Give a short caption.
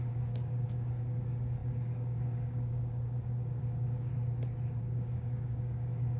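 A steady low machine hum that does not change.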